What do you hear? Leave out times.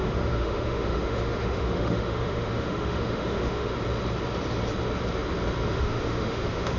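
Steady low background hum.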